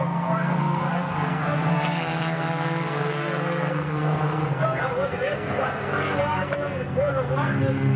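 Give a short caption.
Engines of several junker race cars running laps on a paved oval, their pitches rising and falling over one another as they lap and pass by.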